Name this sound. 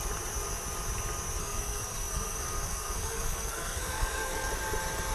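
electric mixer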